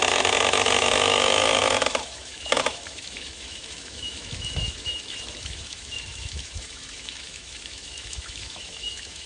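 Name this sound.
outboard motor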